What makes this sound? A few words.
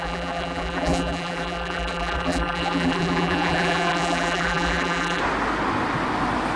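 fire engine siren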